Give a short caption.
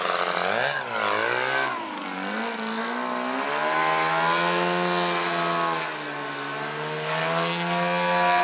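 DLE-222 four-cylinder two-stroke gas engine and propeller of a 44% Yak 54 RC plane in flight. The pitch swings down and up several times with throttle changes and passes.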